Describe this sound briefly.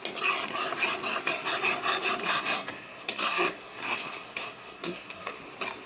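Metal ladle scraping and stirring sliced onions frying in oil in a metal kadhai (wok), with irregular scrapes and clinks against the pan.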